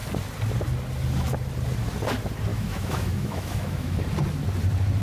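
Wind buffeting the microphone as a low rumble over a powerboat running through choppy water, with the hull slapping on waves and spray hitting several times.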